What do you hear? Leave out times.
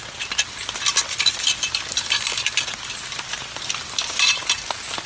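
Small metal camping gear (a portable backpacking stove and its parts) clinking and knocking irregularly as it is handled, with rain pattering on the tarp overhead.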